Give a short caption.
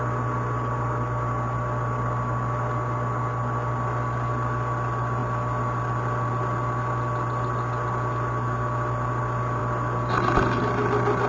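Metal lathe running steadily at low speed.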